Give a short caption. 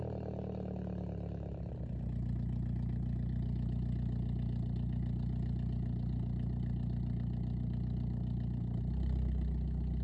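Ford Focus SE exhaust with a resonator delete and Skunk2 Mega Power muffler (stock manifold, still catted), idling steadily.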